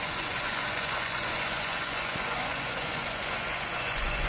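Garlic peeling machine running with a steady, even noise while garlic cloves are fed through and peeled.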